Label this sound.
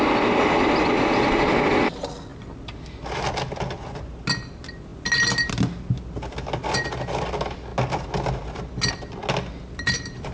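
food dehydrator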